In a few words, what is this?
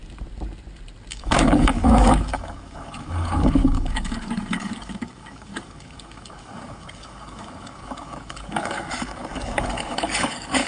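water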